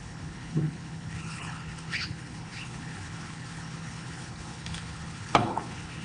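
Indoor room tone with a steady low hum, broken by a dull bump about half a second in and a sharper knock near the end.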